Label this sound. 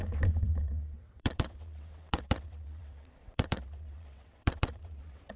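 rifle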